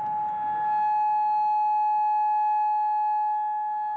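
Outdoor warning siren with stacked horns sounding a loud, steady alert tone at a single fixed pitch, swelling fuller about a second in.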